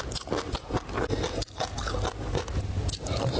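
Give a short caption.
Close-miked eating sounds: wet chewing and mouth noises made up of many small crackles and clicks. A metal spoon scrapes the glass bowl.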